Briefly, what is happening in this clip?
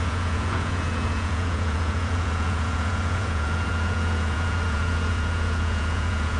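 Caterpillar 320 hydraulic excavator's diesel engine running steadily under load as it digs and loads a dump truck: a constant low drone with a faint high whine that wavers slightly above it.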